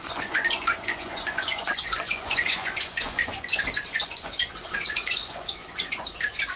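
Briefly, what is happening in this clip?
Meltwater dripping from lake ice into shallow water: a continuous stream of many small overlapping drips.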